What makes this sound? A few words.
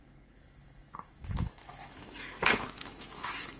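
book page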